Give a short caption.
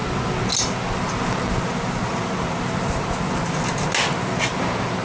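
Square metal ravioli stamp cutter pressed through pasta dough onto the counter: soft scraping.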